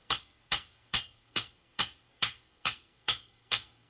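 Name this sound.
hammer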